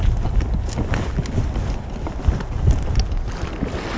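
Wind buffeting the microphone, with irregular rustling and crunching footsteps through dry grass and brush.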